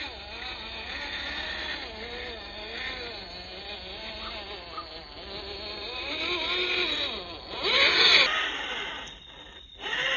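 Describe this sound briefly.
Electric drive motor and gearbox of an MN99S Land Rover Defender RC crawler whining, the pitch rising and falling with the throttle as it crawls through mud.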